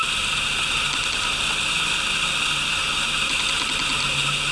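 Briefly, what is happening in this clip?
Steady high-pitched background drone.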